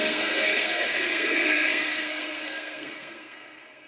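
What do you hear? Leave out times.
A loud rushing noise like pouring water.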